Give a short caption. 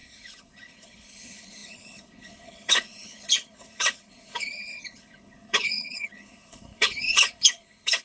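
Downy peregrine falcon chicks calling with short, shrill squeals while being fed, in scattered bursts.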